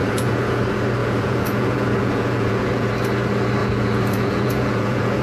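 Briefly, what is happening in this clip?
A steady low machine hum, with light clicks of small screws being fitted and turned into the pressure pump's front housing scattered through it.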